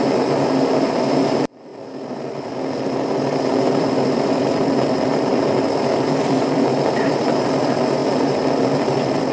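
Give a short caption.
Gas torch flame burning with a steady rushing noise.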